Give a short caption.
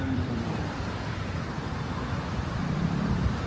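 Road traffic: engines of passing vehicles over a steady hiss.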